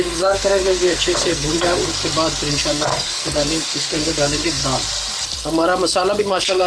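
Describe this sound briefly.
Onion-tomato masala frying in oil and a little water in a steel pot: a steady sizzle.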